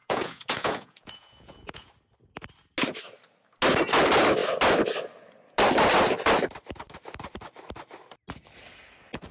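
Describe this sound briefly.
Firearm shots in rapid strings, several quick shots at a time separated by pauses.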